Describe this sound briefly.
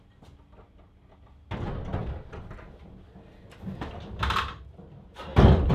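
Clunks and knocks of a metal mechanic's tool chest being moved and stacked: the wheeled bottom cabinet pushed into place and the top box set onto it.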